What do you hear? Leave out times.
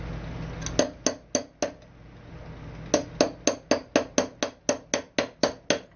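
Hammer striking a steel punch held against the top of a Champion CJ14 spark plug clamped in a vise, to knock the plug apart. There is a quick run of about five blows.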